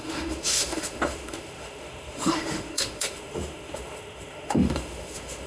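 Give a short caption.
Metal hand tools clicking and clinking on the sway bar end link and its nuts during tightening: a handful of scattered short clicks.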